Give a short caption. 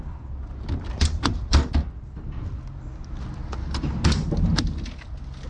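Irregular sharp knocks and clunks, about a dozen, over a steady low hum.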